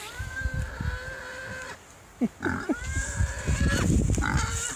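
Pigs squealing and whining at a gate: a long, level high-pitched whine, then brief sharp squeaks about halfway through and a second long whine, with low grunting and shuffling under the later part.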